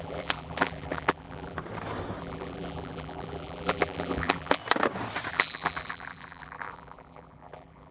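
Skateboard wheels rolling over rough asphalt, with several sharp clacks of the board and trucks hitting the ground. The rolling dies away near the end.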